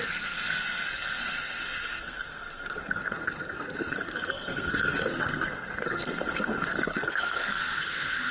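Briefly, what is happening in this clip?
Scuba regulator breathing heard underwater.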